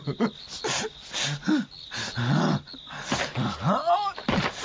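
A young man's voice sobbing and gasping in short broken cries, building to a rising, wavering wail near the end.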